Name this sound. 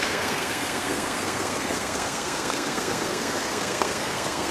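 stream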